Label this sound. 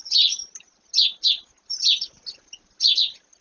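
songbird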